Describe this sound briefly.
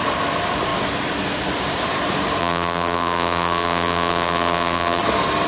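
Steady hum and hiss of a large factory hall.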